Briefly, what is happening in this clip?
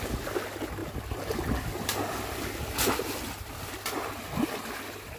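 Shallow floodwater splashing and churning as a man wades through it and slams a bamboo polo basket trap down.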